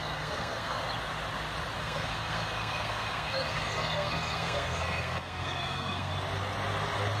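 Diesel-hauled passenger train pulling away from a station: a low steady engine drone over a broad rumble, growing louder near the end as the locomotive works harder.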